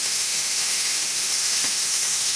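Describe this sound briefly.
Fish pieces frying in hot oil in a nonstick pan, a steady sizzle, with now and then a light scrape or tap of a flat spatula turning them.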